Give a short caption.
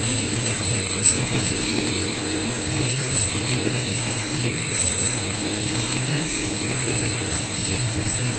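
A YICH Finishing wood-door and cabinet-door sanding machine running, its motors and cylindrical brush sanding rollers spinning. It makes a steady low rumble with a constant high whine over it.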